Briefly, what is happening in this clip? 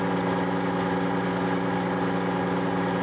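Truck engine running steadily while it drives the hydraulics that lift the tipping trailer box on its telescopic cylinder.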